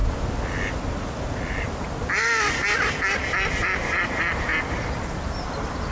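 A duck quacking: a run of about eight quacks, the first the longest and loudest, then shorter ones at about three a second.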